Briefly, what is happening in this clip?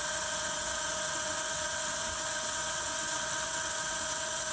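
Mini model turbojet engine running: a high turbine whine that slowly rises in pitch as it spools up, over a strong hiss.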